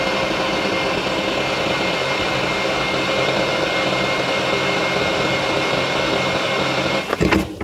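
Handheld hot air gun running, a steady fan hiss with a faint whine, while it gently heats an earbud shell to about 65–70 degrees to soften the adhesive. The hiss stops suddenly near the end, and a couple of loud knocks come just as it stops.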